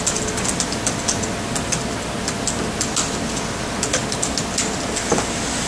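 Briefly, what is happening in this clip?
Typing on a laptop keyboard.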